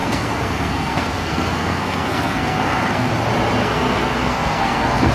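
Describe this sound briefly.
Dodge Ram pickup's engine idling steadily, a low hum under an even hiss.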